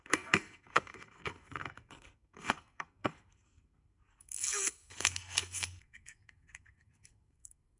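Close-up unboxing sounds of a paper box of small plastic drink bottles being opened and handled: a quick run of sharp taps and crinkles, then a longer scraping, tearing sound about halfway through, and a few faint clicks after it.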